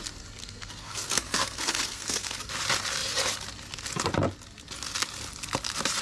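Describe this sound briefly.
Plastic packaging crinkling and crackling steadily as a black plastic bag and a taped plastic-wrapped parcel are handled and picked open by hand.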